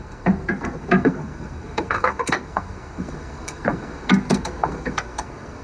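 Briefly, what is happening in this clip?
Irregular metallic clicks and clinks of a spanner working the nut on a BMW E46's front sway bar end link.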